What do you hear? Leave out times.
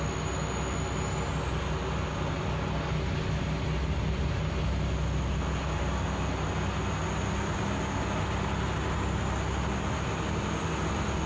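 Scania L94IB city bus heard from inside the passenger cabin while driving: its diesel engine runs steadily under tyre and road noise.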